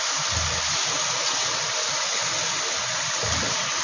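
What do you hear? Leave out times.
Potato slices deep-frying in hot oil, a steady sizzle of moisture still bubbling out of them: while the bubbling goes on, the chips are not yet crisp.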